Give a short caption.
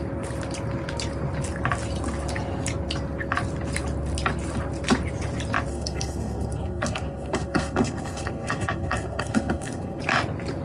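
Two people eating rice and curry with their hands: chewing, lip smacks and the wet squish of fingers mixing rice.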